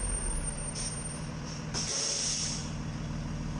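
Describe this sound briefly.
A school bus pulls up and stops.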